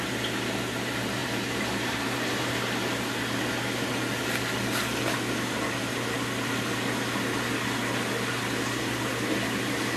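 Reef aquarium equipment running: a steady low pump hum over an even hiss of moving water.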